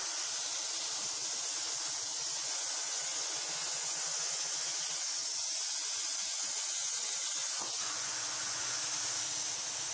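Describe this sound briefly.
Hypertherm plasma torch on a Torchmate CNC table cutting quarter-inch mild steel with 45 amp shielded consumables: a loud, steady hiss.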